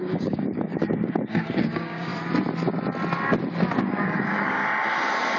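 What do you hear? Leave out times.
Race car engines running hard around the circuit.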